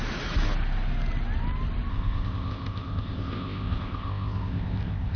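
An emergency-vehicle siren wailing once, rising slowly about one and a half seconds in, holding, then falling away near the end, over the steady low rumble of a car driving.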